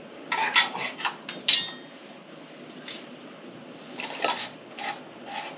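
Metal canning lids and screw bands clinking and tapping against glass mason jars as they are set on and screwed down. There are several short clinks, one of them ringing about one and a half seconds in, then a second run of lighter taps near the end.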